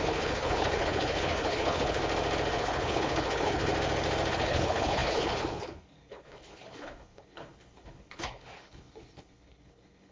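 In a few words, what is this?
sewing machine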